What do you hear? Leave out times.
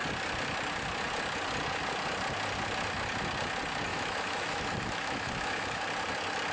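A 5.9 L 12-valve 6BT Cummins inline-six turbo diesel in a 1995 Dodge Ram 2500 being cranked and started. A few clicks come first.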